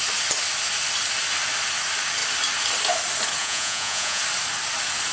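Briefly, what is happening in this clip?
Chicken pieces frying with onions in hot oil in a pan, a steady high sizzle, with a few light clicks of the spoon stirring them.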